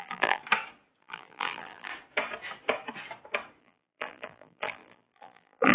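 Small screws being driven into a license plate bracket cover with a hand screwdriver: irregular clicks, ticks and scrapes of the metal tip in the screw heads and of the bracket being handled. A louder rustling, handling noise comes in near the end.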